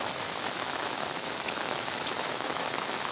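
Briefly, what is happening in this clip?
Heavy rain falling steadily on trees, leaves and waterlogged ground, a dense even hiss.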